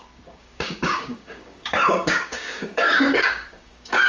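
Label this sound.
cough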